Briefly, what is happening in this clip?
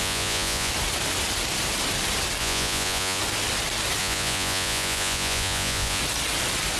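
Steady rain falling: an even, unbroken hiss of rain.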